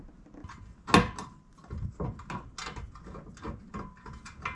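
Plastic front bumper cover and bolt-on bumper bar being handled while nuts are fished onto bolts behind it: a sharp click about a second in, then a string of lighter, irregular clicks and scrapes.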